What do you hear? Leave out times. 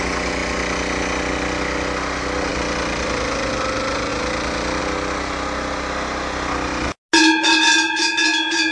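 Petrol snowblower engine running steadily while it throws snow.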